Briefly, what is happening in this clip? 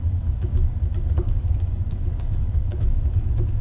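Computer keyboard keystrokes: a quick, irregular run of faint clicks as a password is typed, over a low steady hum.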